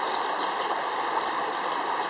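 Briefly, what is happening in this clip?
Small mountain stream running over rocks.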